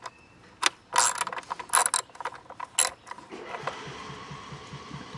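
Hand ratchet with a 5/32 hex bit clicking in short, irregular bursts as the electric unicycle's motor screws are turned. About three and a half seconds in, a lawn mower engine starts up and runs steadily, fainter than the clicks.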